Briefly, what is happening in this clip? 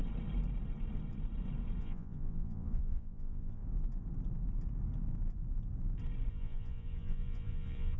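Telephone ringback tone from a BlackBerry on speakerphone.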